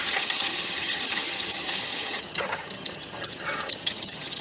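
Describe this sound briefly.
Beef tapa frying in hot oil in a small pan.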